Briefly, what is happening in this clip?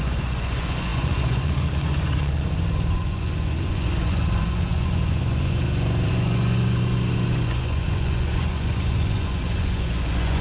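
Harley-Davidson XR1200's air-cooled V-twin engine running on the road in traffic, its pitch rising and falling with the throttle.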